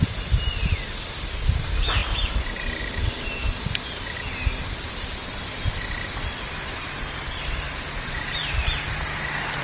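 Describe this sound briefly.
Outdoor summer ambience: insects chirring steadily and high-pitched.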